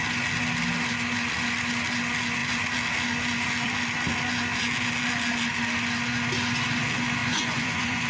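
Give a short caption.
Electric blender motor running steadily as it blends a jug of banana milkshake.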